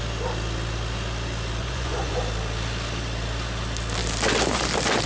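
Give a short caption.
The hydraulic pump of a large RC Caterpillar excavator runs with a steady hum.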